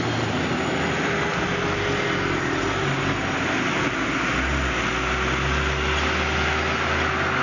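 Traffic on a hill road: a loaded dump truck climbing away and motorcycles passing, a loud steady engine rumble over road noise. A deeper engine drone comes in about halfway through and eases near the end.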